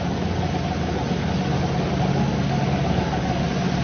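Motor scooter riding through shallow floodwater: its motor runs steadily while the front wheel throws up spray with a constant splashing hiss.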